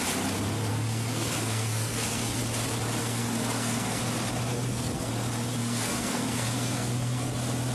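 Tow motorboat's engine running under load, picking up about half a second in and then holding steady, over the rushing of the wake and spray and wind on the microphone.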